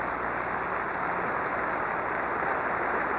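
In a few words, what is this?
applause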